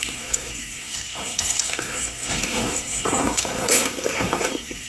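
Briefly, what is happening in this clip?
Kitchen utensils and dishes clinking and knocking irregularly, with light scraping between the knocks, as mushrooms are handled and prepared.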